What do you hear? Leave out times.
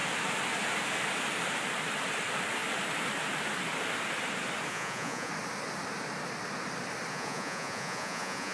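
Ocean surf breaking and washing ashore.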